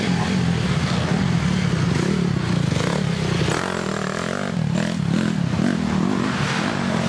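Dirt bike engine revving up and down as it passes close by, with a few sharp knocks along the way.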